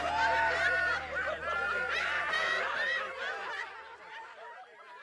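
A crowd of many voices cheering, shouting and whooping at once, fading out over the last couple of seconds.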